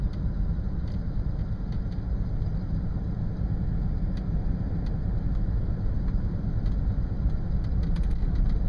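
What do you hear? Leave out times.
Steady low rumble of a car's engine and road noise heard from inside its cabin as it drives slowly.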